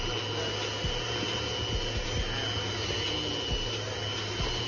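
Electric hand mixer running steadily, its twin beaters whisking blue food colouring into creamed cookie dough.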